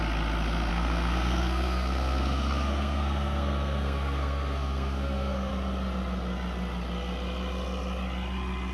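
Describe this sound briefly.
Fiat 640 DT tractor's diesel engine working under load while pulling a reversible plough through the soil.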